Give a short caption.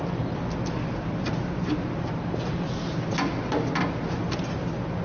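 Steady low hum of room machinery or ventilation, with a few sharp light clicks from wires and a small tool being worked into a terminal block.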